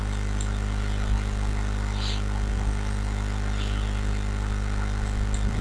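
Steady low electrical hum with a faint hiss underneath, the recording's background noise between narrated lines.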